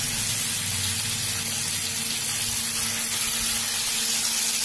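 Marinated fish shallow-frying in hot oil on a dosa tawa: a steady sizzle.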